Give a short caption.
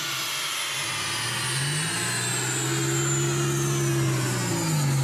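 Twin-turbo Lamborghini Gallardo V10 making a chassis dyno pull.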